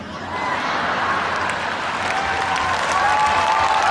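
Audience applauding, the clapping slowly growing louder.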